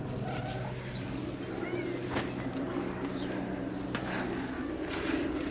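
Leaves rustling and brushing against the phone as plants are handled, over a steady low hum that stops a little before the end, with a faint bird chirp about two seconds in.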